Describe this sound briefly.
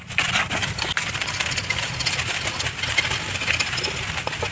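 A curved knife blade shaving and scraping a green bamboo stave in quick repeated strokes.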